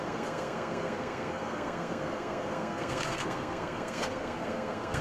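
Steady rushing cockpit noise of an Airbus A220 on its landing roll: airflow, engines and runway rumble, rising slightly near the end.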